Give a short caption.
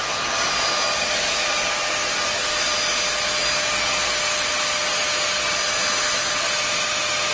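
Handheld 5-in-1 hot air styler, a Dyson Airwrap lookalike, blowing steadily: a constant rush of air with a thin, steady motor whine.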